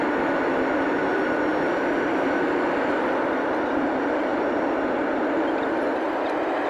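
Cabin noise of a jet airliner during the takeoff run and initial climb: the engines and rushing airflow make a steady noise heard from a window seat over the wing. The level steps up slightly just before the end.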